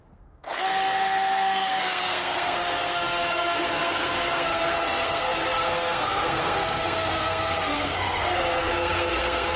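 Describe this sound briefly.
Ego CSX5000 battery-powered chainsaw cutting through a large hardwood log under load: a steady electric motor whine with chain rasp.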